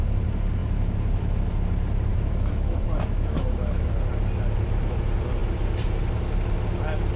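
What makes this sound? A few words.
bus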